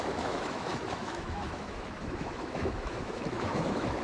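Water sloshing and splashing against the side of a small boat, with wind buffeting the microphone.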